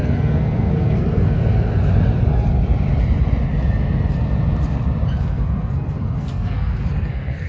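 A big tractor running along the road, a steady low engine rumble that swells a little and then fades toward the end as it passes.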